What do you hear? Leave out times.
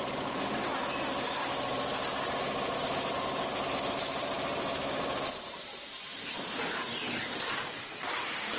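Automatic carton packing machine running with a steady hum of several held tones.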